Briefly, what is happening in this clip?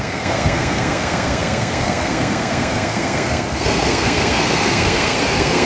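Steady rush of falling water from a waterfall in a rocky gorge, a continuous noisy roar. It gets louder in two steps.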